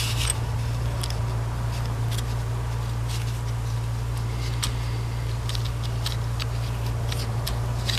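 Scattered small clicks and taps of a screwdriver tip against the plastic and metal parts of a DeWalt DC925 drill transmission as the shifting yoke springs are worked into place, the sharpest click about five seconds in. A steady low hum lies underneath.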